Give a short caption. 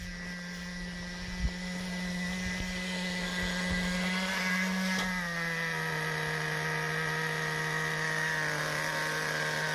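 A radio-controlled car's small engine idling at a steady, high buzzing pitch.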